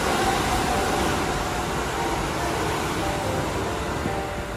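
Kintetsu Osaka Line train passing through the station at speed: a steady rumble of wheels on rail. It eases slightly toward the end as the last car goes by.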